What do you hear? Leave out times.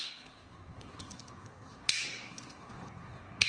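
Clear plastic magnetic fidget slider with ball-bearing pushers being slid and snapped by hand: irregular sharp plastic clicks and clacks, some much louder than others.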